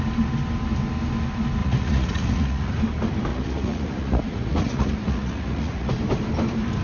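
PNR train 917 running along the track: a steady low rumble and hum, with a run of short clicks and knocks partway through as the wheels pass over rail joints.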